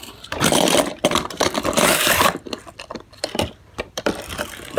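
Small toy cars rolling and clattering on a plastic toy garage playset. Two short scraping rolls come about half a second and two seconds in, followed by scattered light clicks and taps.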